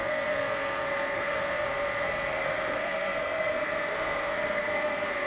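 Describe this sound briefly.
Walkera QR Ladybird V2 micro quadcopter's small electric motors and propellers, a steady high whine that wavers slightly in pitch as it flies, heard up close from a camera carried on the craft.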